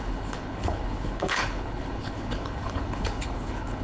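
A deck of tarot cards being shuffled by hand: a run of soft card slides and taps, with one louder swish about one and a half seconds in.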